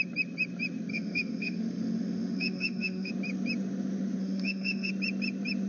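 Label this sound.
osprey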